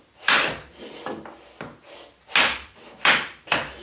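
Metal bench plane shooting end grain on a wooden shooting board: four short, sharp cutting strokes, one about half a second in and three in quick succession in the second half, with fainter sliding sounds between. The sharp iron is taking thin end-grain shavings rather than dust.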